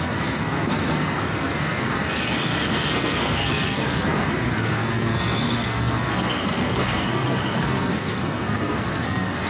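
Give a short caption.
Passenger train coaches rolling slowly over the rails, a steady rumble of wheels on track. High-pitched wheel squeals come and go several times, with a few sharp clicks over rail joints.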